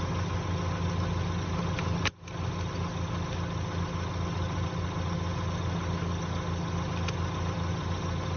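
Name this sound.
engine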